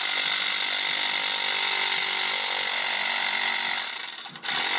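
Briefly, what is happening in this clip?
Electric jigsaw cutting through a plywood board, a loud, dense buzzing rasp. It runs in long stretches and stops briefly several times before starting again.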